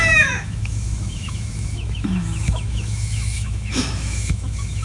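The end of a rooster's crow, its last note falling away in the first half second, followed by chickens clucking softly.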